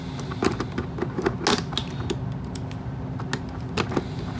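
Stiff clear plastic doll packaging being handled and worked at, giving scattered clicks and crackles, with two louder snaps, one about a third of the way in and the loudest near the end.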